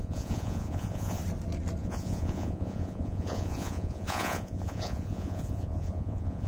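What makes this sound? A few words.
backpack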